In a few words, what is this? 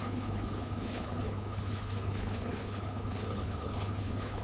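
hand rubbing fur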